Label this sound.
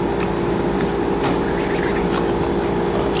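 squeeze bottle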